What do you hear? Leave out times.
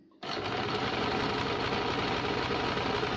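Electric sewing machine stitching a straight seam in runs.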